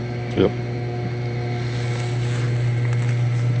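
A steady low mains-type electrical hum that grows slowly a little louder.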